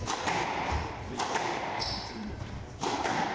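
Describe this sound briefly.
A squash rally.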